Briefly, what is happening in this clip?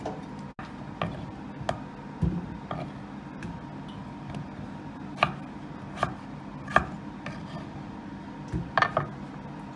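Chef's knife cutting a peeled potato on a wooden chopping board, the blade knocking on the board with each cut.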